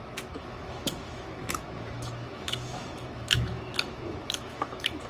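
Close-up chewing of crisp food, with sharp crunching clicks about two a second and a low thump about three and a half seconds in.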